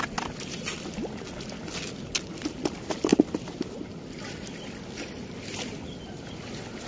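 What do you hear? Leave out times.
Steady rush of flowing river water, with scattered small clicks and rustles as a nylon cast net with chain weights is gathered and arranged in the hands.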